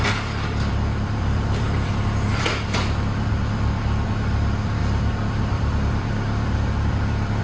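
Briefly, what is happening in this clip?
An engine running steadily at one constant speed.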